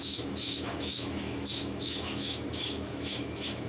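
Merkur Progress adjustable double-edge safety razor with a Feather blade scraping through a couple of days' lathered stubble on the neck: short, quick, faint rasping strokes, about three a second.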